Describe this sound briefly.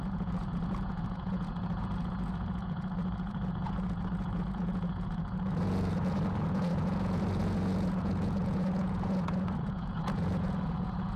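KTM 390 Adventure's single-cylinder engine running steadily at low road speed on a dirt track, with wind and tyre noise.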